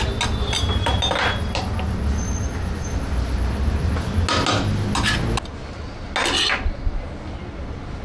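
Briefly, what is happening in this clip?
Metal scoop clanking and scraping against the side of a large metal biryani pot as cooked rice is dug out. It comes in irregular groups of clinks.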